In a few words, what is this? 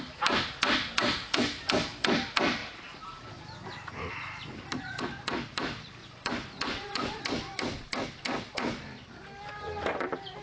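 hammer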